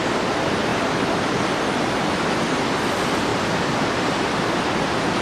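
A steady, even rushing noise of outdoor ambience, with no distinct events.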